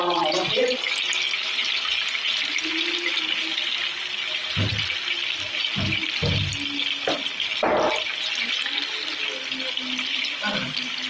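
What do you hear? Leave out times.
Cassava chunks deep-frying in very hot oil: a steady, even sizzle. A handful of short knocks cut in.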